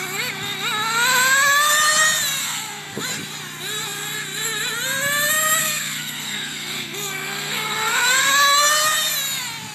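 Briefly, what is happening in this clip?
Two-stroke nitro glow engine of a 1/10-scale RC sprint car running laps on an oval.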